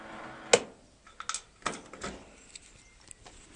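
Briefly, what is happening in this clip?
A couple of sharp clicks as the light switch is worked.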